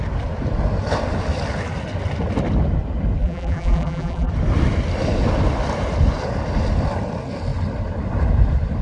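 Wind buffeting the microphone over sea water washing against a concrete breakwater: a steady, noisy rumble with no distinct events.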